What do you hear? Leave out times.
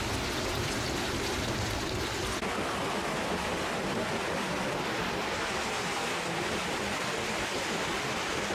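Steady rush of water running over rocks, an even hiss with no breaks whose tone changes slightly a few times.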